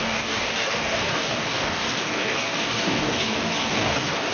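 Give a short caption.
Inclined chain-driven slat conveyor of a horizontal hydraulic cardboard baler running steadily, carrying loose cardboard up into the machine.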